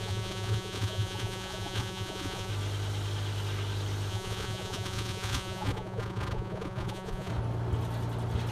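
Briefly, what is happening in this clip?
A Farmall M tractor engine runs steadily, driving a Foley Belsaw circular sawmill blade.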